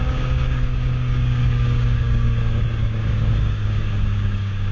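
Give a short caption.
Can-Am Spyder F3-S's Rotax 1330 cc inline-three engine, heard from the rider's seat while under way.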